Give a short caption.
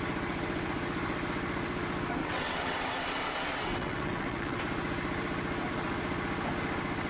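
Engine of a concrete-block (batako) making machine running steadily.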